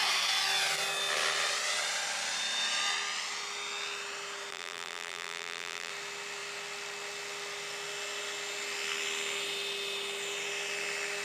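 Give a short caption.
Stretch Protos electric RC helicopter flying, its brushless motor and rotor blades giving a steady high whine. The whine gets louder.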